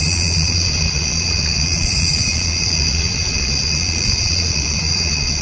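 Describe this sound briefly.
Steady night chorus of insects: several high-pitched trills overlapping without a break, over a low rumble.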